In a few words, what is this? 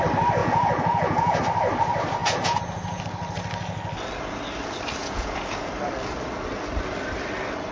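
siren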